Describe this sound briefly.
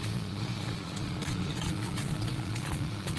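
A steady low mechanical hum.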